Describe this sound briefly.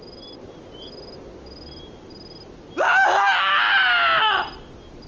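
A person screaming in four long, wavering cries over a steady, evenly repeating chirping of crickets.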